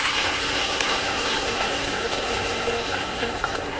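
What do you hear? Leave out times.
Spiced spiny gourd and potatoes sizzling steadily in a hot non-stick pan as water is poured in for the gravy.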